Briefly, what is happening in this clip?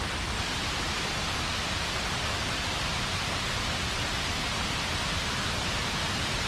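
Steady rushing of water from a river's falls and rapids, an even hiss with no breaks.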